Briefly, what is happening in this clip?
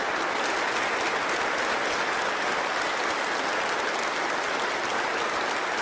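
A large congregation applauding.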